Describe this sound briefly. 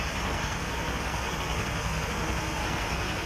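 Concrete mixer pump running steadily at work: a constant low engine drone under broad machinery noise.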